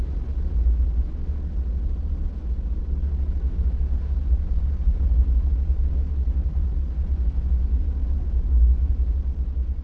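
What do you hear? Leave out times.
Open-top Jeep driving along a hard-packed sand beach.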